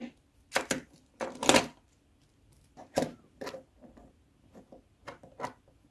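Plastic Lego Technic parts of a gripper model clicking and knocking as it is handled and set on a wooden tabletop: a series of separate sharp clicks, the loudest cluster about one and a half seconds in.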